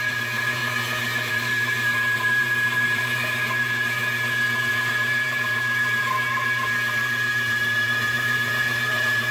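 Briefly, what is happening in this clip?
Bandsaw running with a steady whine while resawing a wood board into 3/8-inch-thick strips.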